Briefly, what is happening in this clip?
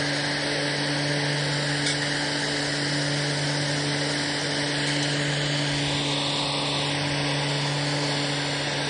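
Engine of a railway utility track vehicle (UTV) running steadily at a constant pitch during rail unloading.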